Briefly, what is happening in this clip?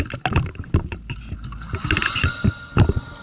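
Scuba diver breathing through a regulator, heard underwater: each breath drawn in with a steady whistling tone.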